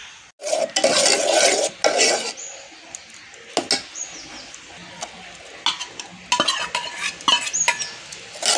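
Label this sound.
ladle stirring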